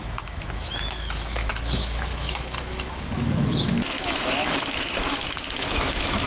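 A low rumble with scattered clicks for the first half. About three and a half seconds in it gives way to wind on the microphone and tyre noise from a mountain bike rolling on a dirt road, with voices near the end.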